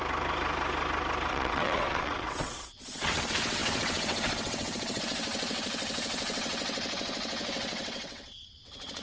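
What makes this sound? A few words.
tractor engine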